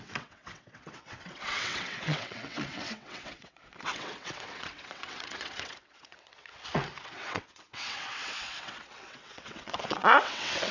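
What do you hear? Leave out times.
Clear plastic wrapping crinkling and rustling in irregular bursts, with scrapes and knocks against the cardboard box and packing, as a wrapped aluminium cylinder head is unpacked.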